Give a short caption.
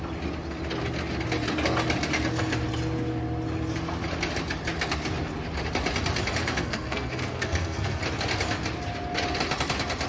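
Hydraulic excavator's diesel engine running under load with a dense, rapid rattling clatter of demolition work, and now and then a brief squeal.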